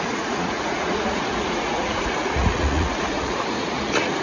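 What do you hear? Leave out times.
Steady rush of flowing creek water.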